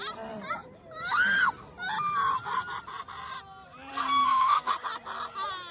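Riders on a 360 Ranger swing ride screaming and shouting in high-pitched voices, loudest about one and a half seconds in and again around four to five seconds in.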